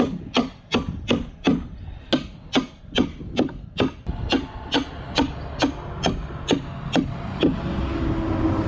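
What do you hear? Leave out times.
A hammer driving steel spikes down through plastic landscape edging into the ground.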